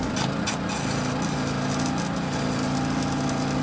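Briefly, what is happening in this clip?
A small engine running steadily.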